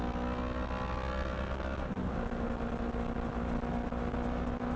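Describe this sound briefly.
Motorcycle engine pulling up through the gears.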